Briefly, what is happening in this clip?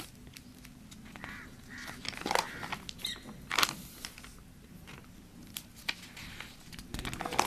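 Paper pages rustling as a hand turns through a handwritten project file.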